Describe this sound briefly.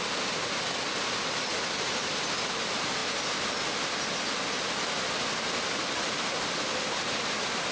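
Torc Waterfall in heavy flow: water cascading down over rocks into a boulder-strewn pool, a steady, unbroken rush of white water.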